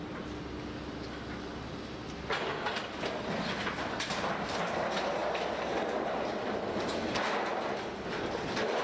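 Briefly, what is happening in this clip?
Kobelco excavator engines running.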